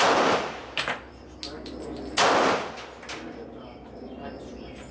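Glock 23 pistol fired twice, about two seconds apart, each shot a sharp crack with a ringing tail. Fainter sharp cracks fall between the shots.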